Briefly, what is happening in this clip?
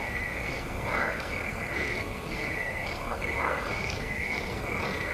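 Crickets chirping in a steady, even rhythm, with frogs calling over them at irregular intervals, several calls close together at times.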